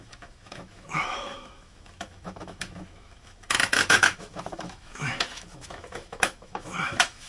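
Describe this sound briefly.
Hands working parts under a motorcycle's rear, in a tight space: scattered clicks, rubs and scrapes of plastic and metal.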